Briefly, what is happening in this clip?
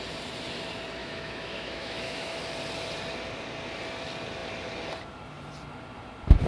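SunJoe SPX-9009-PRO electric pressure washer spraying through a foam cannon.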